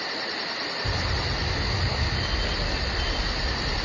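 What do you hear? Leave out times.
Steady chorus of insects chirring in woodland, its high pitch unchanging.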